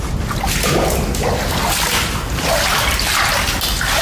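Bathwater splashing and trickling in irregular bursts as a person moves about in a bathtub.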